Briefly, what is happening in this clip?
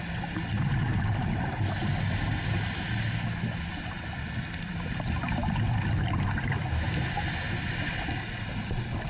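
A scuba diver breathing through a regulator underwater, heard through a camera housing.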